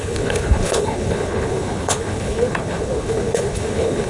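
A few sharp clicks, spaced about a second apart over a steady low outdoor background; the first is the loudest.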